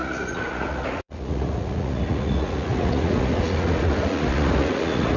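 Steady low rumbling ambience of an underground MRT station and its escalator, with a brief dropout about a second in, then growing gradually louder.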